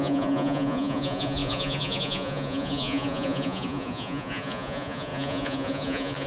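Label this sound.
bird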